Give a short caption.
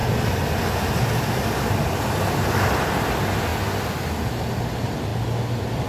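Atlantic surf breaking on the beach, a continuous wash of noise that swells as waves crash, with wind buffeting the microphone in a low rumble.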